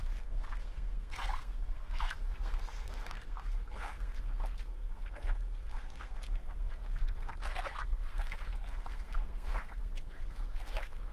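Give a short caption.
Water bubbling and sloshing.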